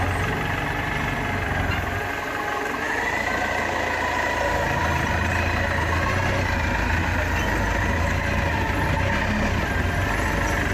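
Clark forklift truck's engine running at low speed as it manoeuvres with a load of pallets, a steady low hum with a higher whine that rises and falls a few times.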